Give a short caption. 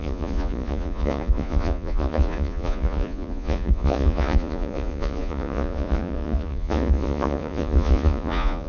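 Mountain bike being ridden along a dirt singletrack trail: continuous tyre and ride noise with frequent knocks and rattles as the bike goes over bumps.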